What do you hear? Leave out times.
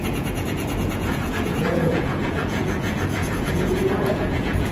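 Yellow crayon rubbing back and forth on paper as an area of the drawing is coloured in: a steady scratchy shading sound.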